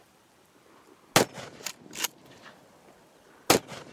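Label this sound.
shotgun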